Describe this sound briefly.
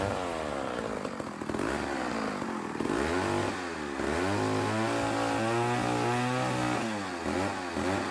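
Old McCulloch 1-62 two-stroke chainsaw running at idle and revved repeatedly with throttle blips, the pitch rising and falling each time, including several quick blips in a row. It now revs out freely, its reed valve cleared of a splinter of wood that had held it stuck open.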